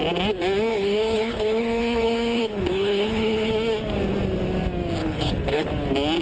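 Onboard sound of a Kawasaki KX65 two-stroke motocross bike's engine running hard on the race track, its pitch wavering with the throttle and dipping sharply twice, about half a second in and about two and a half seconds in, as the rider shifts or chops the throttle. Wind rush on the microphone runs underneath.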